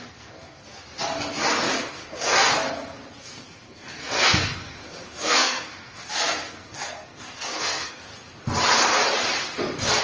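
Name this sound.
plastering tool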